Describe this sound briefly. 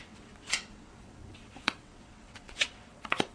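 Playing cards being handled and shuffled, a scattering of sharp, irregular clicks and snaps.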